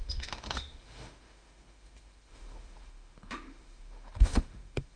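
Sips and swallows of water drunk from a water bottle, with small clicks. About four and a half seconds in there is a single sharp knock, the loudest sound, followed by a lighter click.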